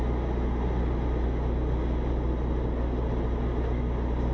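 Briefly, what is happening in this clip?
Semi truck's diesel engine running at low revs with a steady low drone as the tractor-trailer creeps backward into a parking space.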